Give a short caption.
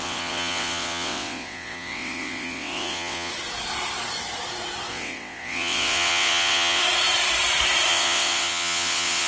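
EGO Power+ cordless backpack leaf blower running: a steady electric motor-and-fan whine over a rush of air.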